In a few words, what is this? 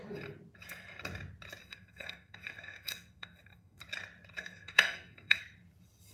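glass pot lid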